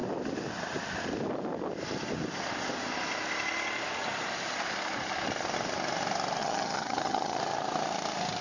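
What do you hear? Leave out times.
Go-kart engines running as several karts lap the track, their buzzing pitch rising and falling with the throttle through the corners.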